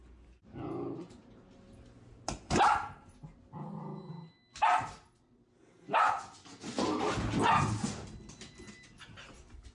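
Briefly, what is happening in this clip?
Sheltie puppy growling low and barking sharply over her food bowl, a few short growls broken by several loud barks: her warning to the cats to keep away from her food.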